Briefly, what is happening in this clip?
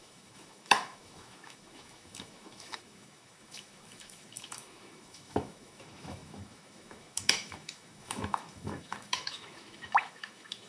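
Metal spoon stirring a thick starch-and-water batter in a glass bowl: soft wet squishing and scattered clinks of the spoon against the glass, a couple of them ringing briefly.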